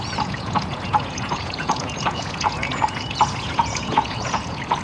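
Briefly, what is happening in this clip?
A natural ambience fading in.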